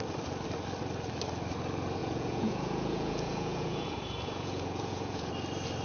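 Steady outdoor hum of nearby road traffic, with a low engine rumble that drops away about four seconds in.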